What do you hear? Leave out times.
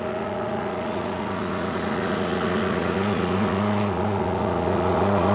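Two road vehicles pass close by in turn.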